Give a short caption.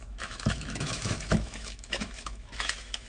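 Plastic grocery and zip-lock bags crinkling as food is set down on a kitchen counter, with a few light knocks as plastic storage containers are placed on a plastic cutting board.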